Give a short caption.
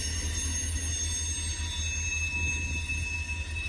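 Freight train crossing an old wooden trestle overhead: a diesel locomotive's low rumble.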